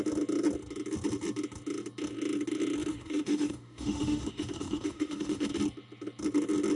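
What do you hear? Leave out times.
Hard disk drive inside a Dell Dimension 4700 desktop, busy with disk activity.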